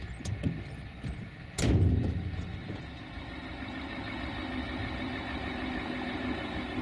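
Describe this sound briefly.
A few light clicks.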